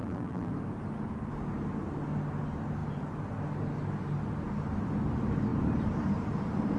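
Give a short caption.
Boeing-Stearman Model 75 biplane's radial engine droning steadily overhead.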